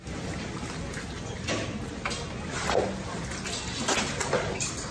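Pork being stirred in a hot steel wok with a wooden spatula over a faint steady sizzle, with a few sharp knocks of utensil and metal lid against the pan in the second half.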